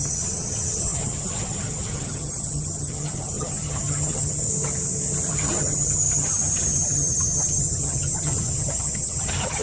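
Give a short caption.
Chorus of cicadas buzzing in a steady, high, even drone.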